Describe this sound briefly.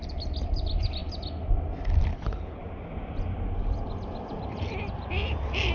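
Wind rumbling on the microphone throughout.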